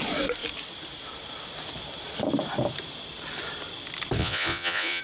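A golf ball dropped into the muzzle of a Can Cannon golf-ball launcher tube slides down with a short falling tone and a thump. Near the end come several sharp metallic clacks as the launcher is handled and charged for its blank.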